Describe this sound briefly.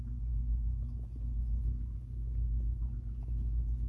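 A steady low rumble with a hum runs throughout. Faint scattered rustles and clicks sit above it.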